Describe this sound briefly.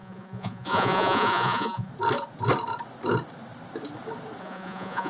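Industrial sewing machine stitching a zip seam in a series of short runs.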